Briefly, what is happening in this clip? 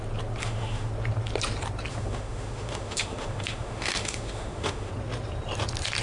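A person chewing fresh leafy greens close to the microphone: irregular crisp crunches and wet mouth clicks.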